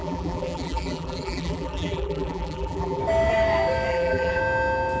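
Interior of a Kawasaki C151 metro train at speed: a steady rumble of wheels on rail with a constant whine from the traction equipment. About three seconds in, a two-note falling chime sounds over it.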